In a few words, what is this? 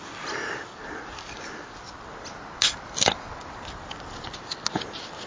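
handling noise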